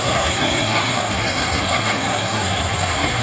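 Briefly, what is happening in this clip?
Distant, steady rumble of a passenger train running away down the line.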